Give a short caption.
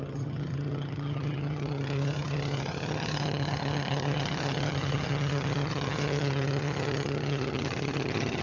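Combustion engine of a radio-controlled Fokker D.V scale biplane running in flight.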